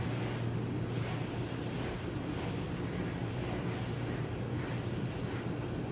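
Automatic car wash heard from inside the car: water jets spraying steadily against the windows and body, over a steady low hum.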